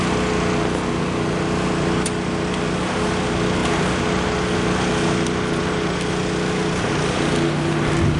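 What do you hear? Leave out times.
An engine running steadily, with a droning hum.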